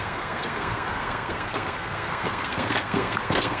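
Steady outdoor background rumble, with a few faint short clicks and knocks in the second half.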